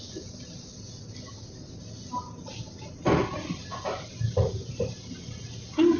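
Kitchen background: a steady hiss, like a tap running or a ventilation fan, with a few knocks and dish clatters, the loudest a little past the middle, and a short low sound near the end.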